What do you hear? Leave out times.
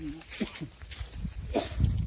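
Footsteps on a dirt path through grass and leaf litter, with the rustle of a carried plastic sack and low thuds from walking.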